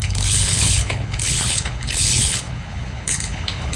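An ice fishing reel being turned by hand: its gears and ratchet click through three short spells of cranking, followed by a few single clicks as it is handled.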